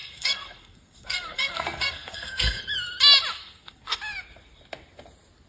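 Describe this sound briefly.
Zebra finches calling.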